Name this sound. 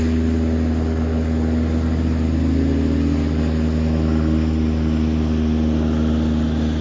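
engine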